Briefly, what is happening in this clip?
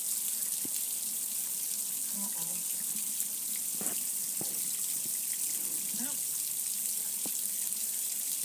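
Heavy water pouring steadily down onto a gas grill, splashing off its lid and control panel onto the patio below as a constant hiss.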